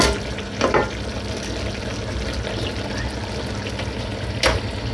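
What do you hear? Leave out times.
Curry gravy simmering in a large stainless steel pot as chitol fish steaks are laid in: a steady bubbling hiss.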